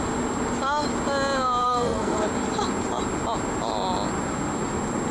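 Steady road rumble inside a moving car's cabin, with a person's low, wordless murmuring and vocal sounds over it.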